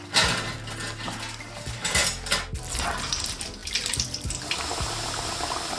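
Metal sieve clinking and scraping against a wok of hot frying oil as the oil is skimmed. About four seconds in, battered chicken pieces go into the oil and a steady frying sizzle starts.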